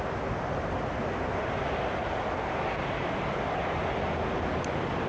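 Jet engines of an Airbus A330-300 airliner, heard as a steady, unbroken rumble.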